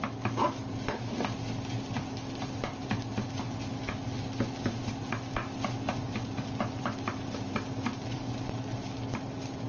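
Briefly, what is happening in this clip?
Fried rice sizzling in a frying pan while a spatula stirs and scrapes through it.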